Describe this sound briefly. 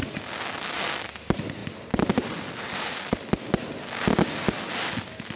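Aerial fireworks display: shells bursting in quick succession with many sharp bangs, over a continuous crackling hiss from the glittering stars.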